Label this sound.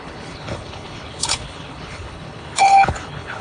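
outdoor ambience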